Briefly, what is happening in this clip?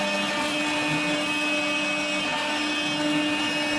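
CNC router spindle milling clear acrylic sheet: a steady whine made of several constant tones over a rough cutting noise. The higher tones shift a few times as the cut goes on.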